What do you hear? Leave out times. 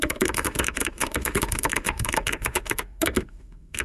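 Fast typing on a keyboard with Kailh optical clicky switches.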